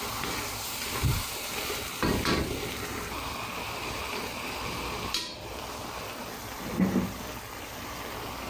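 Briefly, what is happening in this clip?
Vegetables sizzling steadily as they stir-fry in a metal wok, with several sharp knocks of a utensil against the pan.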